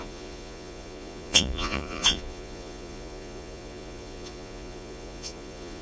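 Metal hand tools clinking and clattering against metal: a click at the start, then a short cluster of sharp clinks about a second in, over a steady low hum.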